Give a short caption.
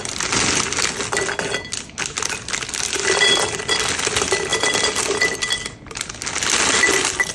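Plastic bag crinkling and rustling as dried pieces are poured from it into glass jars, with small clicks and rattles of the pieces landing on glass.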